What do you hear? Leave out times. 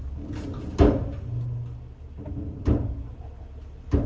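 End-dump trailer unloading crushed stone: the last gravel slides off the box over the steady running of the truck's diesel engine.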